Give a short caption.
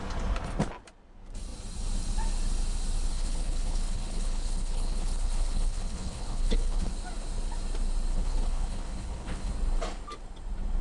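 Semi truck's diesel engine idling steadily.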